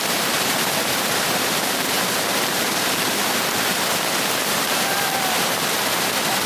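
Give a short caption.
Steady rushing of a river in flood, fast muddy water churning and foaming.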